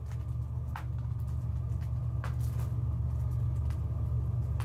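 A steady low hum, with a few faint clicks and crinkles, about three strong ones, as the plastic wrapping on a Blu-ray case is picked at and torn.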